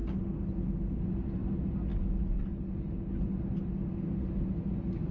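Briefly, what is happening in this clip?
Airbus A320-200 cabin noise while taxiing: the jet engines running at idle thrust, heard from inside the cabin as a steady hum over a low rumble.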